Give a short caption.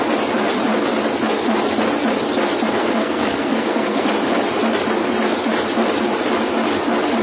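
Drumming and rattling from a troupe of procession dancers: a loud, dense, unbroken clatter with a fast, even pulse.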